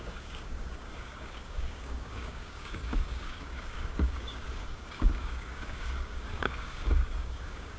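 Sea kayak being paddled, faint: small irregular splashes of the paddle blades and water slapping the hull, with a light knock every second or so.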